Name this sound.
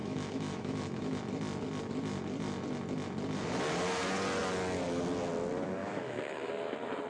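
motorcycle engine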